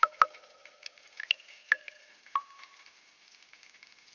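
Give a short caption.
Water dripping from a mossy rock face into a still spring pool, each drop landing as a sharp, pitched plink.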